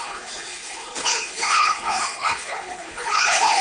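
A young child's high-pitched babbling and squeals, starting about a second in and coming in short bursts.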